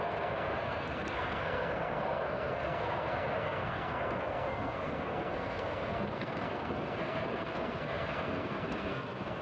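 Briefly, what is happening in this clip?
Turbofan engines of a jetBlue Airbus A320-family airliner at takeoff power: a loud, steady jet roar through the takeoff roll and liftoff.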